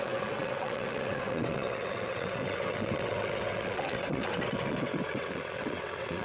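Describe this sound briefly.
New Holland T7060 tractor's six-cylinder diesel engine working under load while pulling a slurry tanker and injector.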